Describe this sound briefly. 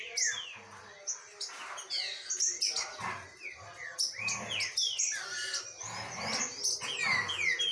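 Caged green-winged saltators (trinca-ferro) calling and singing, worked up in a warm-up: many quick, overlapping chirps and whistled sweeping phrases.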